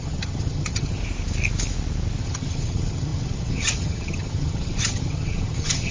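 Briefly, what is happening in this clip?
Scattered single shots from airsoft guns.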